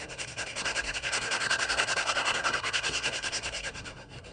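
Small hand file rubbed quickly back and forth along the cut edge of a plastic model-kit wall part, about eight short scraping strokes a second, filing the cut edge straight. The strokes fade out near the end.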